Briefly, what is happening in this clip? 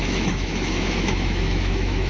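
Tractor-driven Malwa paddy multi-crop thresher running steadily, its drum spinning as sunflower heads are fed in, with the tractor's engine running under it.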